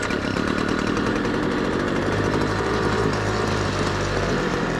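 Homelite Mighty Lite 26BP backpack blower's two-stroke engine running on half choke just after starting, its pitch shifting a couple of times. It is a little fuel-starved on its newly fitted carburetor, which still needs its high and low mixture screws adjusted.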